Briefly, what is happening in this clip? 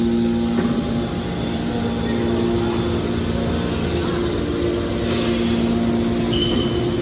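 Electric motor and hydraulic pump of a scrap metal baler running steadily, a constant hum with a held tone.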